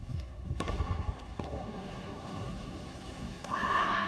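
Tennis racket striking the ball: a sharp pop of the serve about a second in, and a fainter hit of the return just under a second later, over low crowd murmur.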